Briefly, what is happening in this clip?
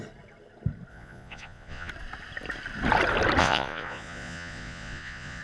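Scuba diver breathing through a regulator underwater.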